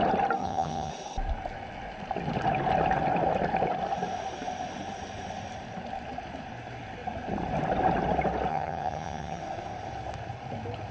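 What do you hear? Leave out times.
Scuba diver breathing through a regulator underwater.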